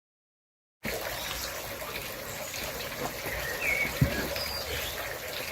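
Dead silence for about a second, then faint outdoor background noise: a steady hiss with a couple of short high chirps and one soft knock near the middle.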